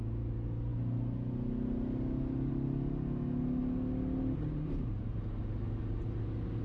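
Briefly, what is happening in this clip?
Stage 3 tuned Volkswagen Polo with a hybrid turbo heard from inside the cabin while driving, with engine drone and road noise. The engine note rises slowly as the car gathers speed.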